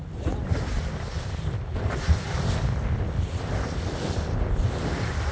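Wind buffeting the microphone over the rush and slap of choppy water against a small boat's hull as it runs through the waves.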